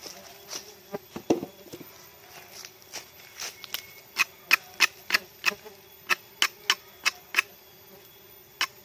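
A knife blade clicking and scraping as it cuts around the inside of a hollow-log stingless bee hive, the sharp clicks quickest in the middle at about three a second. Under them is the steady faint buzz of the small stingless bees (Tetragonula laeviceps) flying around the opened nest.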